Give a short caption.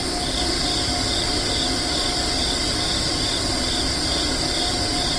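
Steady chorus of singing insects outdoors.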